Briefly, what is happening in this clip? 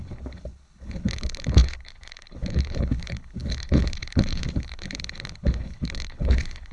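Small waves slapping and splashing against the nose of a stand-up paddleboard as it is paddled through choppy water: an uneven run of low thumps with bursts of splashy hiss.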